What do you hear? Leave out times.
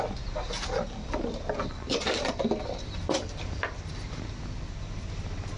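Labrador puppies playing on a concrete floor: scattered knocks, scuffs and scrapes from paws and a plastic ball being pushed about, over a steady low rumble.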